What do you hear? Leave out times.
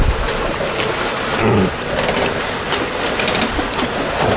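Steady rumble and hiss of wind and water on a sailboat under way.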